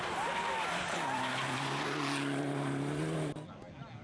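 Rally car engine held at high revs as the car passes on a wet, muddy gravel stage, with a loud rush of tyre and spray noise and spectators' voices calling out in the first second or so. The sound cuts off suddenly near the end.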